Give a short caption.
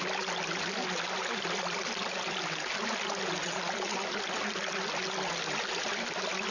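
Steady, unbroken rushing water like a flowing stream, the masking track of a subliminal recording, with a faint steady low hum beneath it.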